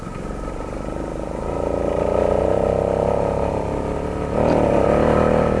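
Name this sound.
vehicle engine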